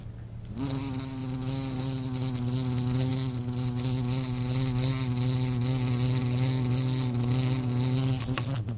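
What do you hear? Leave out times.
An agitated fly buzzing loudly and steadily in long drones.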